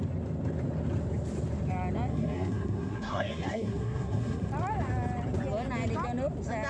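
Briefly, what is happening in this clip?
A few short, sharp sounds over a quiet background.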